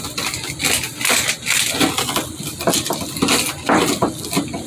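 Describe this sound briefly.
A spatula scraping and cutting under pizza slices on a foil-lined pan, with the foil crinkling and crackling in irregular bursts.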